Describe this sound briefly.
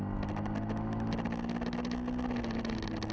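Engine of the vehicle carrying the camera, running steadily over a rush of wind and road noise.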